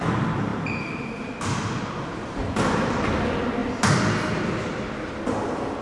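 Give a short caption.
Volleyball struck again and again in a rally in a large sports hall.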